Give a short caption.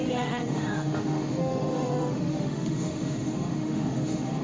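Supermarket ambience.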